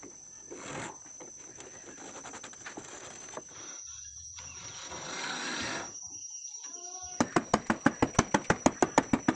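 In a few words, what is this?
wood chopping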